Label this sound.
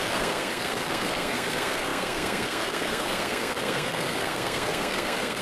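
stream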